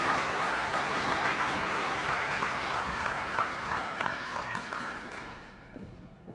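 Audience applauding, the clapping fading away about five to six seconds in.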